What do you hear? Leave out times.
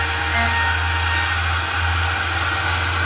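Benchtop router table running, with a 3/16-inch corner-round bit rounding over the edges of a small MDF block.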